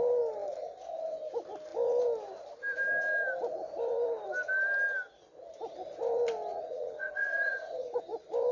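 A white male spotted dove cooing over and over, one rolling coo phrase about every two seconds: the sustained display cooing of a breeding male. A short, thin, high whistle sounds three times between the coos.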